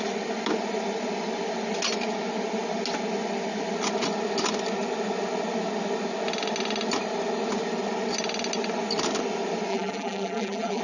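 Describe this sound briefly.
Sliced garlic frying gently in olive oil in an aluminium frying pan on a gas stove: scattered small pops and ticks over a steady hum, sped up fourfold.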